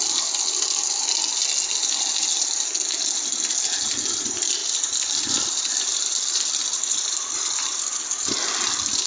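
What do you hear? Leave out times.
Heavy rain pouring down in a steady hiss.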